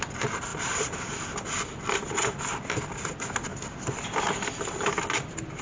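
Paper rustling and rubbing as the pages and a loose card of a thick handmade paper journal are handled and turned, with a few short, sharp paper clicks in between.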